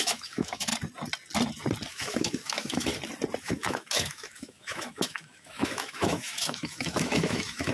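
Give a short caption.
Irregular knocks and rattles of plastic harvest crates and a hand trolley being moved and handled, with scattered footsteps.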